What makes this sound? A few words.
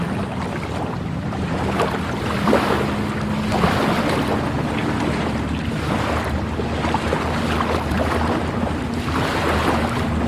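waves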